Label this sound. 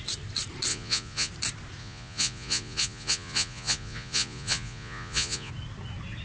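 onion slicing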